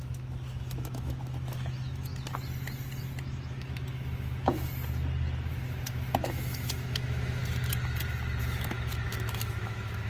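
Plastic crinkling and clicking as hands work open a sealed plastic jar of foam earplugs, with two sharp clicks about four and a half and six seconds in. A steady low engine-like hum runs underneath.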